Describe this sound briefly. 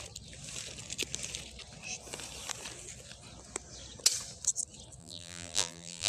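Scattered small metallic clicks and knocks of a wrench and hands working at the rear axle of a child's bicycle, loosening the fittings to take off the training wheels.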